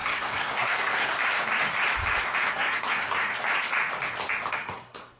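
Studio audience applauding: dense clapping that dies away about four and a half seconds in.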